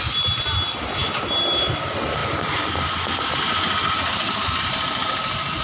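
Steady street traffic noise: a low engine rumble with a faint continuous high hum and a few light clicks.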